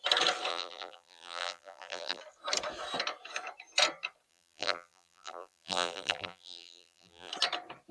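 Irregular clanks, rattles and scrapes of wooden boards and metal parts being handled on the bed of a portable bandsaw sawmill, in short bursts with brief pauses between; the saw is not running.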